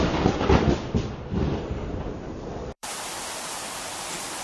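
Thunderclap from a nearby lightning strike: a sharp crack right at the start, rumbling on and dying away over about two seconds, over a steady hiss of rain. About three seconds in, the sound cuts off suddenly to plain steady rain hiss.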